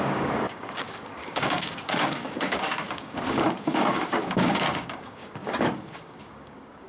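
A person crawling into a tumble dryer's drum: a run of irregular bumps, knocks and scuffs against the metal, dying away near the end.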